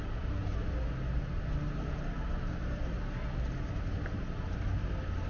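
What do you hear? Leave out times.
Shopping cart rolling across the store floor: a steady low rumble.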